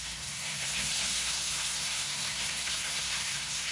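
Marinated fish steaks sizzling in shallow oil in a non-stick kadai: a steady frying hiss with fine crackles.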